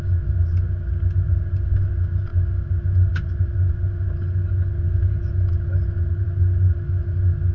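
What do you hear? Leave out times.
Airbus A330-200 rolling out on the runway after landing, heard from the flight deck.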